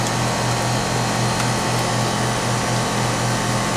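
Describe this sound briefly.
2006 Tempstar heat pump outdoor unit running in cooling mode: a steady low hum from its Copeland scroll compressor, with a slight regular throb, under the air noise of the spinning condenser fan.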